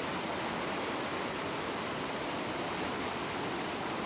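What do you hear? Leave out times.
Muddy floodwater pouring over a weir and churning in turbulent white water below it: a loud, steady rush of water.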